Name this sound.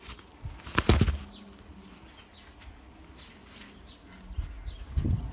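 pigeon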